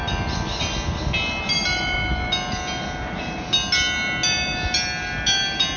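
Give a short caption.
The Federation Bells, an array of thirty-nine harmonic bells struck by a computer-controlled striking system, playing a composition: a quick succession of struck notes, each ringing on and overlapping the next.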